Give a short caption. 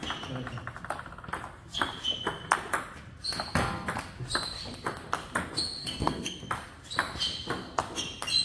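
Table tennis ball struck back and forth by rubber-faced paddles and bouncing on the table in a quick practice rally of short pushes and flips.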